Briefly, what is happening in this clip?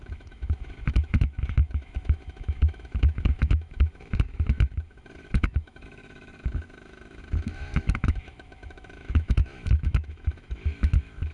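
Off-road motorcycle ridden along a dirt track, its engine running steadily beneath loud, irregular wind buffeting on the microphone.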